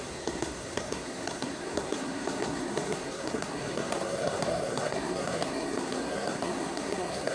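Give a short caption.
Pulsed TIG (GTAW) welding arc from a Miller Dynasty 280 on DC negative at up to 170 amps.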